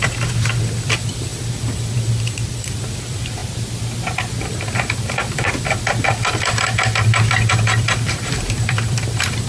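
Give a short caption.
Screws being driven into the back of a BMW CD53 radio's metal chassis with a screwdriver.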